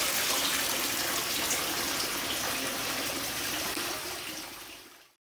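Water pouring and trickling from the buckets of a Persian wheel into its trough, a steady wash that slowly weakens and fades out about five seconds in. A single short click sounds shortly before the fade.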